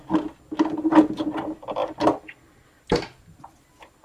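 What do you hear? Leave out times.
Irregular small clicks, taps and scraping of a screw being worked by hand into a clip nut on the plastic Proton Pack shell and its mounting bracket.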